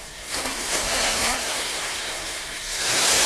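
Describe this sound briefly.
Sea waves washing in.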